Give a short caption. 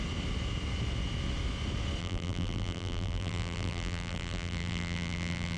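Motorcycle engine running under way with heavy wind rumble on the camera microphone, the engine pitch rising and falling with the throttle and gear changes.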